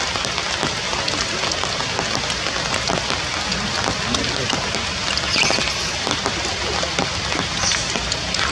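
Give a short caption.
Steady rain falling through the forest canopy, with frequent sharp drop hits scattered throughout.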